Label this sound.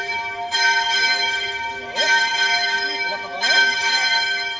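church bell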